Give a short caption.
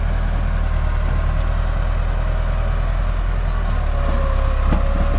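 Massey Ferguson 385 tractor's diesel engine running steadily under heavy load while it pulls an overloaded trolley of sugarcane.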